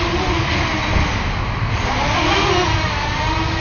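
Small quadcopter's electric motors and propellers buzzing as it hovers at very low throttle, the pitch rising and falling as the throttle is worked.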